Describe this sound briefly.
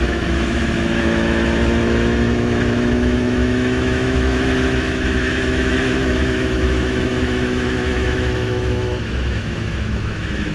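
Sport motorcycle engine pulling away.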